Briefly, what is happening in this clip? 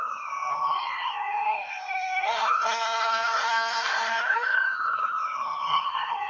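Fire engine siren wailing.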